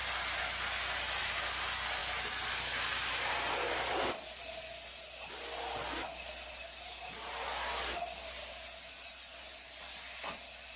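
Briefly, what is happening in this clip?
Spray-foam gun hissing as it sprays polyurethane foam insulation into wall stud cavities, in long spurts that shift in tone several times.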